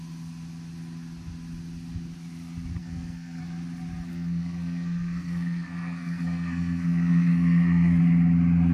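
Tyre and engine noise of a van on a concrete highway, growing steadily louder as it approaches and passes close by, then dropping off suddenly near the end. A steady low hum runs underneath throughout.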